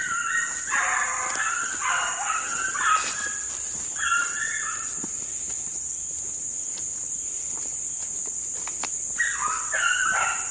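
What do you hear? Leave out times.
Running hounds baying and barking in groups of calls over a steady, high-pitched chorus of crickets.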